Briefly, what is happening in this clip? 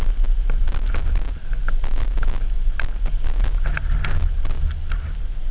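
Wind buffeting a GoPro's microphone in a strong, fluttering rumble, with scattered short crunches and clicks from ice axes and boots working into snow during a winter climb.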